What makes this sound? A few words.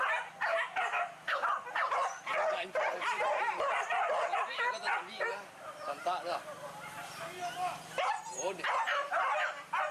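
dog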